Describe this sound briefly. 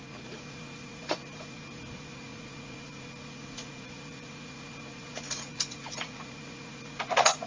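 Scattered metallic clanks and rattles of steel parts being handled, over a steady hum.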